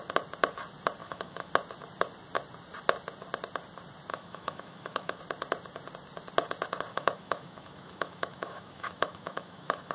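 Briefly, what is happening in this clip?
Long fingernails tapping on the cover of a spiral-bound notebook: quick, irregular runs of sharp clicks with short pauses between them.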